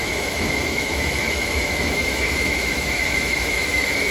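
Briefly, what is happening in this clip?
Merseyrail Class 508 electric multiple unit pulling into an underground station platform.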